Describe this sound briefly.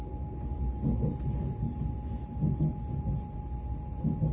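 Low running rumble of an electric commuter train heard from inside the carriage while under way, rising and falling with louder spells now and then. A thin, steady high hum runs under it.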